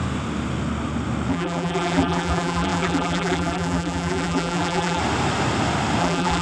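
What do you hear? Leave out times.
Crushed stone sliding and pouring off the raised bed of a tipper truck: a steady rushing hiss over the low, even hum of the truck's engine running.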